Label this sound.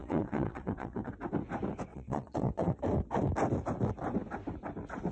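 scratching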